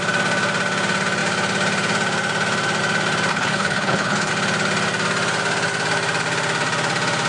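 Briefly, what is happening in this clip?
Aebi TP1000A's MAG 1071 single-cylinder air-cooled diesel running steadily while the transporter drives along, a rapid even chugging with a steady high whine over it. The engine is running on a repaired cracked crankcase, a known weakness of this engine after about 2000 hours.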